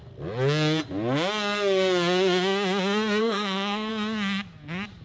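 Dirt bike engine revving hard. Its note rises, breaks off briefly about a second in, then climbs again and holds a high, slightly wavering pitch for about three seconds before the throttle comes off.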